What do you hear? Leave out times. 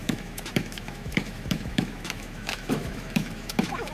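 Basketball bouncing on a paved driveway.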